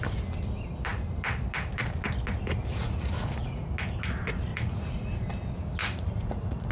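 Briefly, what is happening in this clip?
Quartzite hammerstone striking the edge of a stone core in hard-hammer percussion, trimming the cortex off: a series of sharp, clicking stone-on-stone strikes at irregular intervals.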